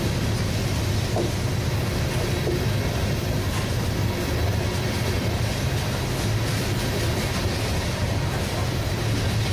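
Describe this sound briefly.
Loaded coal hopper cars of a long freight train rolling past, steel wheels on rail giving a steady low rumble with rapid clicking.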